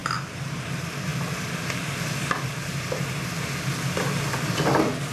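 Cabbage and bacon sizzling in a hot wok while a wooden spatula stirs and tosses them, with a few short scrapes and knocks of the spatula against the pan.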